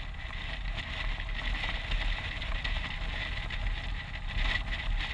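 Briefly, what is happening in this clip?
Motorcycle engine running steadily at cruising speed under steady wind noise on the microphone, with a thin steady whine.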